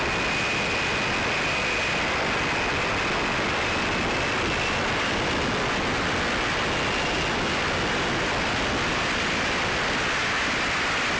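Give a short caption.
Supercharged 572-cubic-inch Sainty quad-cam V8 of a ski boat running hard at speed.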